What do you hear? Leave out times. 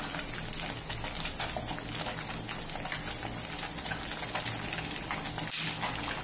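A metal spoon scraping and tapping boiled penne out of a wire-mesh strainer into a metal pan of white sauce.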